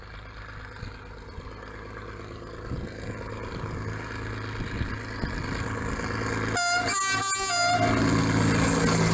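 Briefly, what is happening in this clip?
Vintage SNCF X 3800 'Picasso' diesel railcar approaching and passing, its diesel engine running with a steady low hum.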